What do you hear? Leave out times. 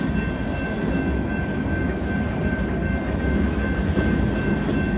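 Empty coal cars of a long freight train rolling past, a steady rumble and clatter of steel wheels on the rails, with a thin, steady high-pitched whine running through it.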